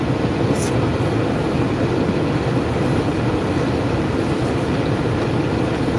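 Steady low rumble inside a car cabin from the running car, its engine and ventilation fan, with a brief crisp crackle about half a second in.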